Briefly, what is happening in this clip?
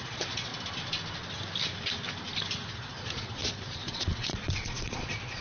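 Handling noise: scattered light clicks and knocks from hands on the camera and the bike's hardware.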